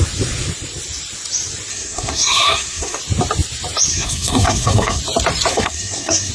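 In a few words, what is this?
animal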